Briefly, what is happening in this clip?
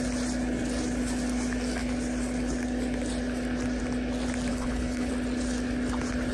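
Mahindra Scorpio N's 2.2-litre diesel engine running at a steady low note as the SUV crawls through tall grass, with a few sharp clicks and snaps scattered through.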